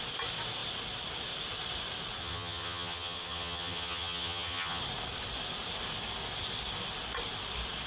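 A paratha frying in ghee in a nonstick pan, with a steady sizzle throughout and three faint taps.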